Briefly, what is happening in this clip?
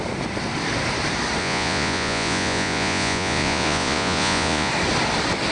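ICE 3M (DB class 406) high-speed train rushing past at speed through a covered tunnel station.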